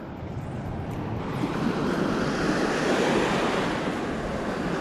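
Ocean surf breaking and washing up a sand beach at the waterline, the wash swelling about two seconds in.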